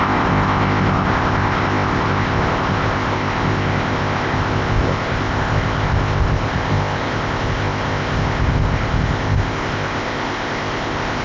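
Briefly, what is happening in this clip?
Kintetsu 1021 series electric train standing at the platform: a steady hum and hiss from its onboard equipment, with a low hum that comes and goes and a few brief knocks.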